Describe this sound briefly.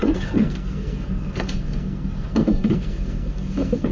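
Light clacks and knocks as the hinged plastic flap of a vending machine's outlet is pushed open and a ramen bowl is lifted out of the compartment, over a steady low hum.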